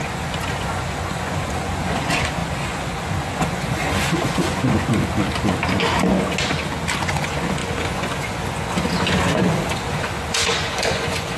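Scattered light knocks, clicks and scrapes of a tape measure and hands handling a horseshoe crab's shell on a wooden board, over a steady low hum.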